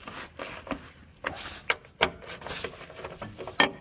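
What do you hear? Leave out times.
Hand ratchet and socket on the bolts of an excavator's hydraulic reservoir cover: irregular metal clicks and scrapes as the bolts are run in.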